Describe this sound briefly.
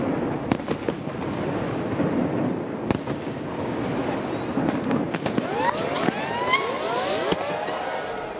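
Aerial fireworks display: a steady run of bangs and crackling.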